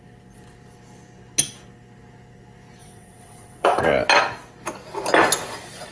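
Metal wrenches clinking and clattering against each other as one is picked out for a hose fitting. There is a single light click, then a quick run of clinks starting about three and a half seconds in.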